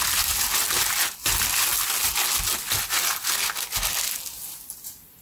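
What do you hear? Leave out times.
Cubed radish being tossed and mixed by hand in a plastic glove in chilli seasoning: the glove crinkles and the wet cubes crunch and knock together in a busy run of small clicks.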